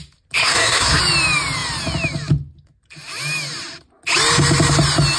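Parkside Performance 20 V cordless drill/driver with a brushless motor driving a wood screw in short runs. The motor whine drops in pitch as the screw loads it, then stops. After a brief softer run it starts again, with a rapid string of clicks for about a second before running steadily.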